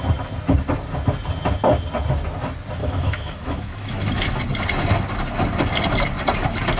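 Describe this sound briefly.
Miele front-loading washing machine tumbling wet laundry in the wash.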